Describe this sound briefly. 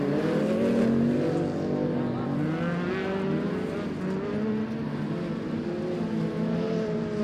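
Engines of several autospeedway racing cars revving hard on a dirt oval, their overlapping pitches rising and falling as they accelerate through the corner and pass.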